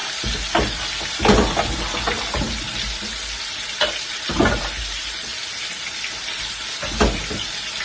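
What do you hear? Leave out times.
Pieces of seasoned cow foot sizzling as they fry in hot oil in a steel pot, with a few sharp knocks as the pieces are turned with a wooden spoon.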